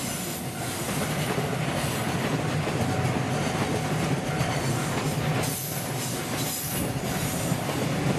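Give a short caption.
JR Freight EF210 electric locomotive hauling a container train past on a curve, with a continuous wheel and rail rumble and clickety-clack.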